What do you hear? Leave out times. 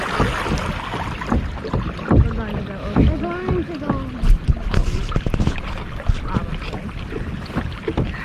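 Water washing and lapping against a moving kayak on calm water, with wind on the microphone and irregular sharp knocks and taps scattered throughout.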